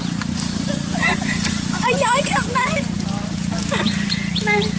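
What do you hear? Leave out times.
Goats bleating in wavering calls, mixed with a woman's voice, over a steady low hum.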